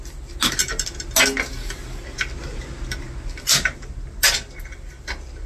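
Metal side cutters clicking and snipping as the grey outer sleeving is cut away from twin-and-earth cable. About six sharp clicks, irregularly spaced, two of them louder than the rest.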